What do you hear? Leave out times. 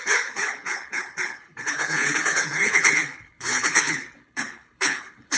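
Duck call blown by mouth in a meat-calling routine: long runs of rapid quacks with brief pauses between them.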